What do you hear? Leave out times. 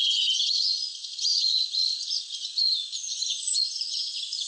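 Many small birds chirping and trilling in a busy, unbroken chorus, thin and high-pitched with nothing low underneath. Several rapid trills stand out.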